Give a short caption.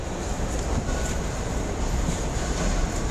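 Steady low rumble of vehicle engines and traffic under a concrete car-park roof, with a constant high hiss and indistinct voices.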